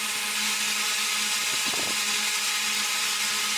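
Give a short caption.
Steady mechanical whir and hiss with a constant low hum, from a small electric motor. It is broken by a few light clicks and knocks.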